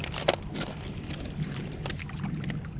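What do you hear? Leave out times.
A hooked shark splashing and thrashing at the water's surface close to shore, with scattered crunches and clicks over a steady low rumble.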